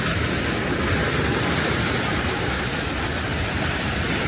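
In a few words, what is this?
surf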